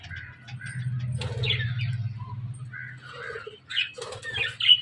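Budgerigars chirping and chattering, with a few louder bursts of wing flapping as birds take off from a perch, over a low steady hum.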